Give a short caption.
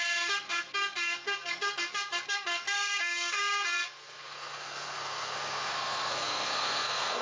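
Scania R500 trucks driving past, with their V8 engines and tyres running under loud air-horn blasts.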